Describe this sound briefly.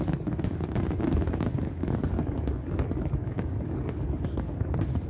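Large aerial fireworks display.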